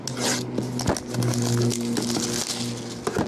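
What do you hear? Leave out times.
Plastic shrink wrap on trading-card boxes crinkling and tearing as it is pulled off, with many sharp clicks and knocks of the boxes being handled and set down on a tabletop.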